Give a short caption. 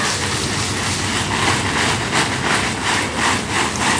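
Water spraying from a garden hose onto leaves and soil.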